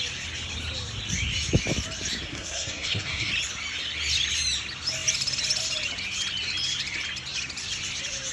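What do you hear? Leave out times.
Budgerigars chirping and chattering constantly, many calls overlapping.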